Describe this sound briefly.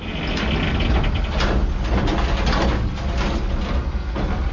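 Farm machinery unloading chopped hay: a steady mechanical clatter and rattle of chains and gears.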